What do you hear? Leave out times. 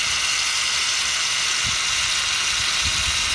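DeWalt rotary polisher running steadily at about 1,000–1,400 RPM, turning a flex shaft whose small polishing head buffs a powder-coated wheel: a constant whine. Irregular low gusts of wind buffet the microphone.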